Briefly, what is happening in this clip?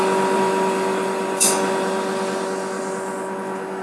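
Faema Faemina espresso machine's pump running while hot water pours through its group head onto ground coffee in a V60 dripper: one pulse of its automatic pour-over.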